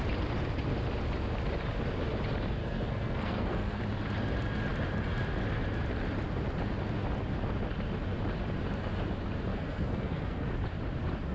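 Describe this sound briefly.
Wind buffeting the microphone of a motorcycle-mounted action camera while riding, a loud steady rumble with the motorcycle's engine and tyre noise blended in underneath.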